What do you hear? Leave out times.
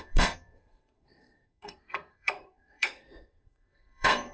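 Hammer blows on the steel mounting bracket of a Farmall 140's front cultivator disc.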